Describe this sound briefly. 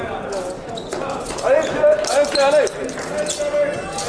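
Voices echoing in a large sports hall.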